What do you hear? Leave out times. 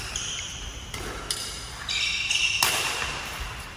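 Badminton rally: rackets striking a shuttlecock in a string of sharp hits, mixed with short high squeaks of court shoes on the hall floor, ringing in a large hall.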